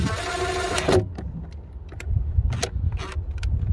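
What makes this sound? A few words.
cordless driver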